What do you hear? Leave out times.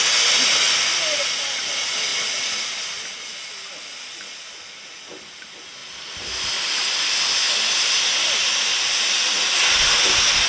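Steam locomotive blowing off steam in two long hisses. The first starts suddenly.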